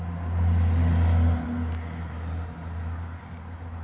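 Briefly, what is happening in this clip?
Honda MTX 125's single-cylinder two-stroke engine running at a standstill.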